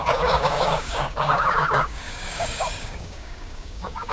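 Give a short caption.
Geese honking over and over, the calls coming in short runs with brief pauses between them.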